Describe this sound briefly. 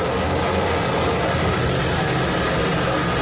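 Harsh noise from a live rig of effects pedals and a mixer: a loud, steady wall of static spread across all pitches with a heavy low rumble underneath.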